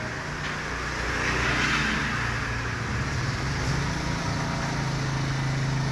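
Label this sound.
motor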